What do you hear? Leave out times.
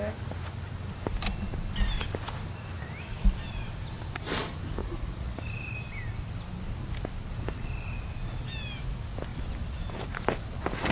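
Small birds repeating high, thin chirps over and over against a low steady outdoor rumble, with a few sharp taps scattered through.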